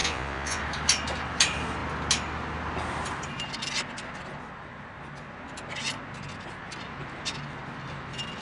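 Scattered light metallic clicks and taps as a galvanized steel truss wire and its small U-bolt cable clamp are handled against the chain link gate's steel tube frame.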